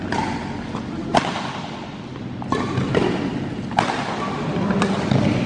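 Badminton rackets striking a shuttlecock in a rally: a series of sharp cracks a second or so apart, the loudest about one and a half seconds in and again about four seconds in.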